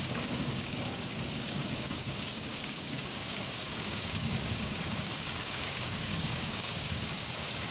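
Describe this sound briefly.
Heavy rain falling steadily.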